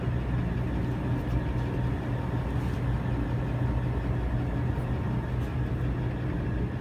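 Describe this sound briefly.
Large POREBA heavy engine lathe running: a steady low mechanical hum from its motor and gearing.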